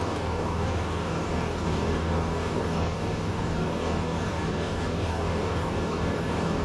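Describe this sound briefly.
A light aircraft's piston engine and propeller running steadily in flight, heard from inside the cockpit as an unchanging drone.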